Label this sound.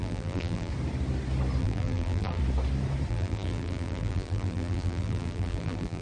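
engine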